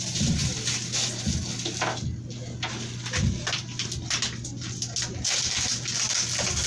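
Paper and plastic medical packaging crinkling and rustling as supplies are unwrapped by hand, growing louder and busier near the end, with a few soft low thuds over a steady low hum.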